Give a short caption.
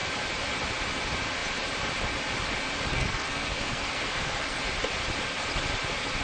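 Steady, even hiss of a TIG welding arc, its amperage controlled by a foot pedal.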